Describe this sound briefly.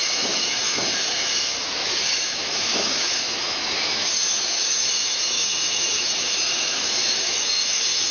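Steady, loud hiss of factory machinery while an EPS foam 2D CNC shape-cutting machine runs a cut, with faint motor whines gliding slowly up and down in pitch now and then.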